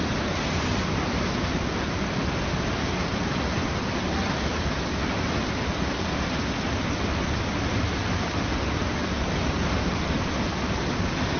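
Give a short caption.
Tanaro river in full flood after torrential rain: the torrent of floodwater rushing past in a steady, unbroken roar.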